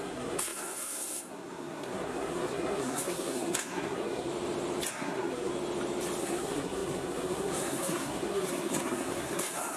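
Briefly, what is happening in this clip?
Machinery of a 5-gallon bottled-water filling line running, with a steady hum and hiss throughout.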